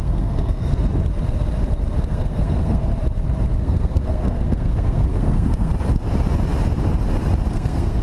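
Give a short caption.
Steady rush of wind over the microphone of a camera mounted on a hang glider in flight.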